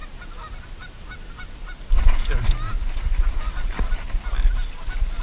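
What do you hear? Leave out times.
Birds calling over and over in short repeated calls.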